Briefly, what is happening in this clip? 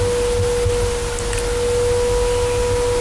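A steady, unwavering single-pitched tone in the mid range with a fainter overtone above it, holding level throughout, over a low background rumble.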